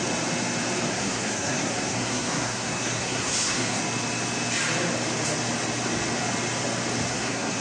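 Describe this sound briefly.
Steady mechanical hum and hiss.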